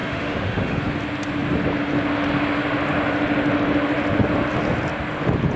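Twin-turboprop airliner landing and rolling out on the runway: a steady propeller hum over a low engine rumble.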